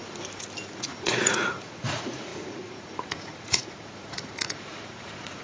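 Keys on a small key ring clinking faintly while a padlock plug with its key in it is handled, with a few light metal clicks. There is one louder clink about a second in.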